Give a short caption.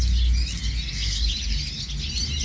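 Many small birds chirping continuously in the background, over a steady low rumble.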